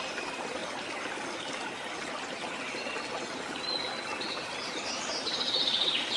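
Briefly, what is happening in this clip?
Birds chirping and singing over the steady sound of running water.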